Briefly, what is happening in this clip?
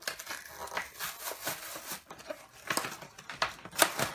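Plastic packaging of a toy box crinkling and tearing as it is pulled open by hand.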